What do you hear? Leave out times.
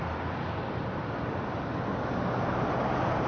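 Jet airliner's engines rushing during the landing rollout on a wet runway.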